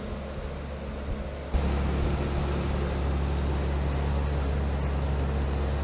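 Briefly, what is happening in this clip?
Tractor diesel engine running steadily while drawing a cable plough that lays microducts.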